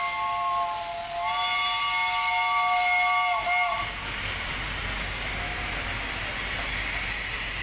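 Steam locomotive whistle sounding a chord of several notes. It steps up slightly in pitch about a second in and cuts off about three and a half seconds in, followed by a loud, steady hiss of steam.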